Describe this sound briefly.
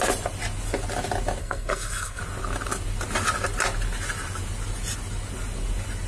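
Hands handling and prying open a safety razor's hard travel case: soft rubbing and scraping with a few sharp clicks.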